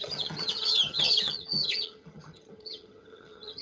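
Birds cheeping: rapid runs of short, high-pitched falling calls over the first two seconds, quieter for a while, then again near the end, over a faint steady hum.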